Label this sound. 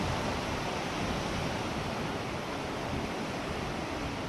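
ocean waves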